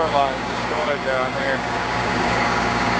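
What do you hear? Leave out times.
A fishing boat's engine running steadily under way, with wind and water noise.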